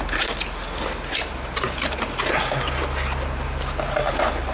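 Cardboard retail box being opened by hand: flaps sliding and scraping, with several short sharp cardboard clicks and taps, over a steady low hum.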